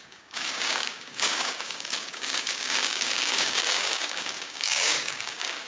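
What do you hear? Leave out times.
Florist's cellophane wrapping crinkling and rustling as it is lifted and folded around a large bouquet.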